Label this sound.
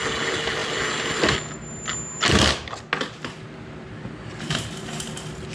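cordless ratchet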